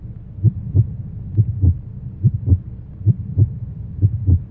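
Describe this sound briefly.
Slow heartbeat sound.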